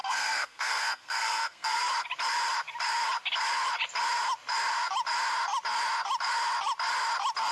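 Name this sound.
waterhen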